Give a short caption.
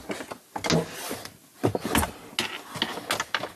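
Blackout shades being peeled off a car's inside windows and handled: a string of irregular clicks and knocks mixed with rustling.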